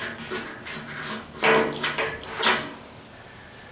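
A gas barbecue's battery push-button igniter being pressed: two sharp clicks about a second apart, with fainter clicks around them. The owner thinks the igniter is not working.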